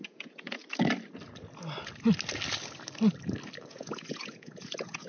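Catfish wriggling and slapping in wet mud as hands grab them, with squelches and sloshing of muddy water and a few short low grunts.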